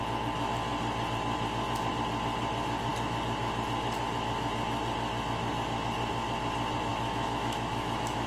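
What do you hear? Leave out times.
Steady machine hum with several held tones, unchanging in level.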